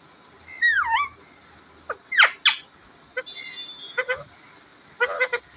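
Rose-ringed parakeet giving a string of short chirps and squawks: a downward-sliding chirp about a second in, two sharp loud calls in the middle, softer calls after, and a quick stuttering chirp near the end.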